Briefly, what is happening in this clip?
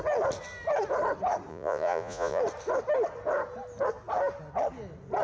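Doberman barking in fast, nearly unbroken runs of short barks with some higher yips, aroused barking at a helper during protection training.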